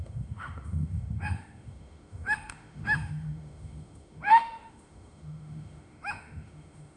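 A dog barking: about seven short, separate barks at uneven intervals, the loudest about four seconds in.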